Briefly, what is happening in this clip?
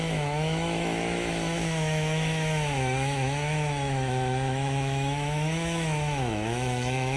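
Chainsaw cutting into a burnt ponderosa pine trunk, its pitch wavering and sagging under load.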